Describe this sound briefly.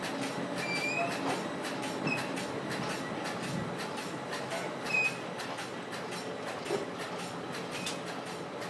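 Corrugated-carton crash-lock-bottom folder-gluer running steadily, its belts and rollers making a rapid, regular clatter with short high squeaks now and then.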